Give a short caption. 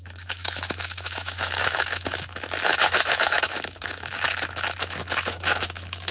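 Shiny foil toy wrapper crinkling and tearing as it is pulled open by hand.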